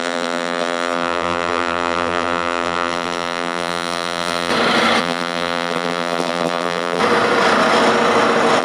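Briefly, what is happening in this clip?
Wood lathe running with a hand-held turning tool cutting into a spinning oak blank, the rough scraping of the cut coming in four stretches between quieter spells of the lathe's hum.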